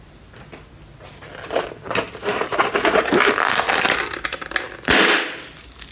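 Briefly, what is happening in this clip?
Small rubber balloons being torn open and crumpled in the hands, a crinkly rubber rustle that swells in two louder spells, with several sharp snaps.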